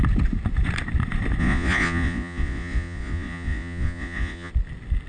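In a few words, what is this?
skis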